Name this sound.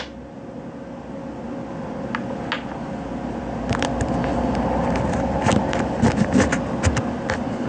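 wallet cards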